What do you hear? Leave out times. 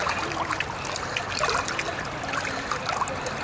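River water lapping and trickling close to the microphone, with many small splashy ticks.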